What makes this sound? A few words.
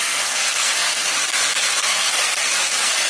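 sparkler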